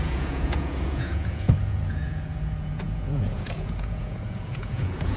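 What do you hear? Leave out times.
Steady low rumble of car and traffic noise heard from inside a car.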